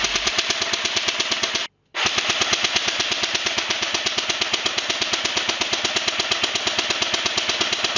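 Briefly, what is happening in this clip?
CYMA CM032A airsoft electric gun (M14 / SOCOM 16 replica, full metal version 7 gearbox) firing on full auto in one long rapid rattle that empties the magazine.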